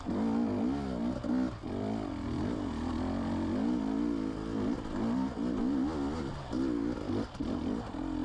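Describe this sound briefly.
KTM 250 EXC two-stroke dirt-bike engine revving up and down without pause as the throttle is worked on a rough, steep trail climb.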